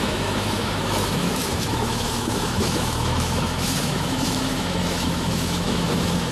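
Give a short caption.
Kubota M6040SU tractor's four-cylinder diesel engine running steadily under load as it hauls a trailer through deep mud.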